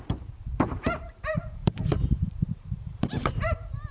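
Geese honking repeatedly, mixed with a series of sharp knocks, over wind rumbling on the microphone.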